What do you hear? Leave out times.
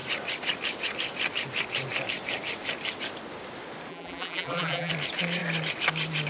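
Hand-drill friction fire: a wooden spindle twisted rapidly back and forth in a cedar hearth board, making a fast rhythmic rasping.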